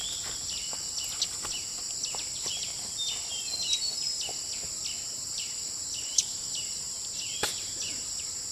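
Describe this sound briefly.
Insects buzzing steadily at a high pitch, with short bird chirps now and then and scattered sharp clicks and knocks.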